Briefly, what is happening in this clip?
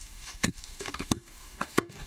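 A pestle pounding crushed peanuts in a mortar.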